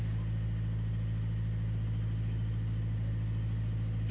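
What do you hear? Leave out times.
Old metal lathe running with a steady motor hum while a winch shaft is cleaned up to fit a ball bearing.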